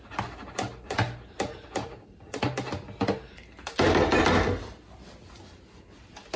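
Light knocks and clunks of a blender jar being handled while the last of the slush is poured out into a cup, with one louder, noisy burst lasting under a second about four seconds in.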